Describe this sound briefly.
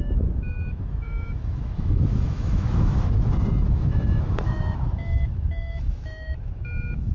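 Wind rushing over an action camera's microphone in flight, with a paragliding variometer beeping over it.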